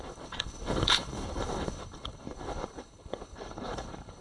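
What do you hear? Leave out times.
Rustle and scrape of a rifle being raised and shouldered.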